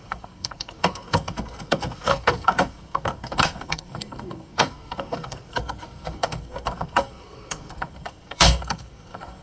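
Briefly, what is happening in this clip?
Plastic snap-fit clips of an AOC i2369vm monitor's back casing clicking and snapping as the case is pried open with spudgers. The clicks come at irregular intervals, with a few louder snaps among them.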